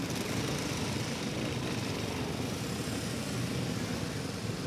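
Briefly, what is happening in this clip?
A procession of dual-sport and dirt motorcycles riding slowly past one after another, their engines running together in a steady mass, with a few sharp blips along the way.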